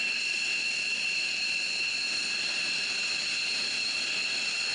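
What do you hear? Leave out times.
F-15J Eagle's twin Pratt & Whitney F100 turbofan engines running after start, giving a loud, steady high-pitched whine of several tones over a jet rush, with no spool-up or spool-down.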